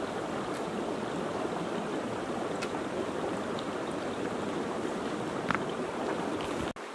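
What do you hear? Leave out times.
Shallow rocky stream running steadily.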